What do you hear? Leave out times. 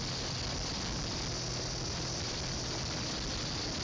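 Motorcycle engine running under way.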